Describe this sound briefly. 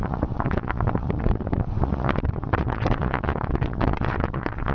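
Wind buffeting the microphone of a DJI Action 2 action camera worn on a cyclist's jersey while riding a road bike: a steady rushing noise, heaviest in the low end, with constant gusty flutter.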